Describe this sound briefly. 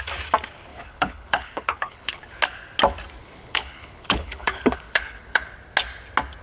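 A knife being batoned through small sticks with a wooden baton, splitting them into kindling.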